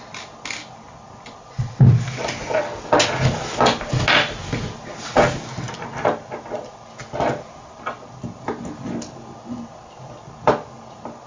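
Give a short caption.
Plastic K'nex rods and connectors being handled and snapped together, giving irregular clicks and knocks with quiet gaps between and a few louder snaps.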